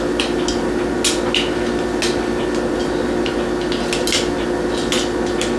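Scattered small clicks and taps of hard plastic parts on a Transformers Titans Return Brainstorm action figure as its legs are folded and worked into place, over a steady low hum.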